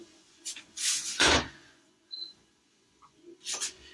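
A steel saucepan of water set down on a hob with one sharp clunk about one and a half seconds in, followed by a few faint handling clicks and a short high beep.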